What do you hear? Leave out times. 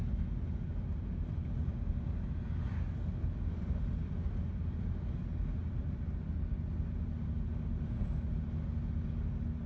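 Steady low rumble of tyre and engine noise inside a car cabin while driving on a highway.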